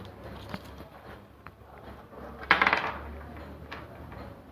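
Handling of wire leads and metal terminals: scattered light clicks and clinks, with one louder scratchy burst lasting about half a second, a little under three seconds in.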